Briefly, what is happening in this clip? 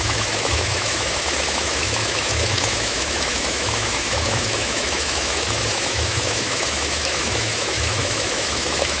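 Water of a small stream spilling over a low stepped concrete weir and flowing, a steady wash of falling water.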